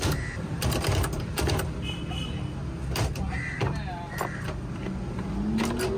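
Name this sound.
traffic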